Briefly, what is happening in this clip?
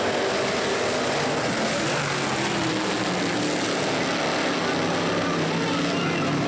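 Engines of several dirt-track race cars running at speed, loud and continuous, their pitch rising and falling as the cars pass.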